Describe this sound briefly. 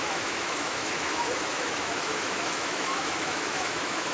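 Steady rain falling on corrugated metal roofs and a wet yard, an even hiss throughout.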